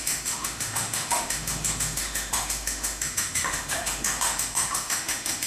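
Fork beating eggs in a small bowl: a quick, even rhythm of about seven or eight light clicks a second as the fork strikes the bowl.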